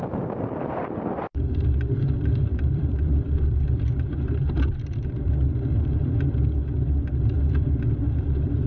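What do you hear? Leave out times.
Steady low rumble of riding noise, wind on the microphone and the vehicle's drive, picked up by a handlebar-mounted camera while riding through a roundabout.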